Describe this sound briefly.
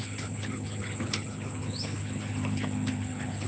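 A steady low motor hum runs under everything. A few short rising bird chirps come at intervals, and faint scattered clicks and taps sound over it.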